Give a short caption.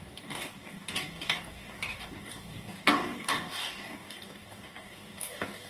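Rengginang (sticky-rice crackers) frying in hot oil in a wok with a steady low sizzle, while a perforated metal skimmer clinks and scrapes against the wok at irregular moments as it presses and turns the crackers.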